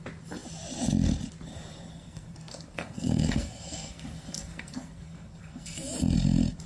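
Nano exotic American bully dog making a low, rough breathing sound three times, about three seconds apart.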